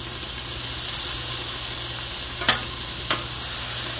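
Vegetables sizzling on a hot Blackstone steel flat-top griddle as metal spatulas scrape and push them together. Two sharp clicks of a spatula against the griddle come about two and a half and a little over three seconds in.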